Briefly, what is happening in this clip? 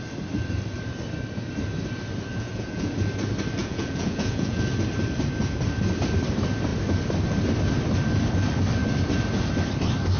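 Union Pacific double-stack intermodal freight train rolling past, its container cars rumbling and clicking steadily over the rails. A thin, steady high whine rides over the rumble the whole way through.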